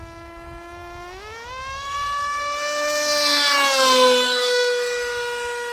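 Electric motor and propeller of a Reptile S800 RC flying wing whining at high speed. Its pitch climbs as the throttle is opened about one and a half seconds in. It grows louder as the plane comes by, then drops in pitch as it passes and moves away.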